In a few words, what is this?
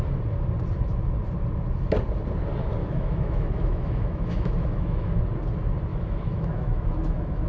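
tennis ball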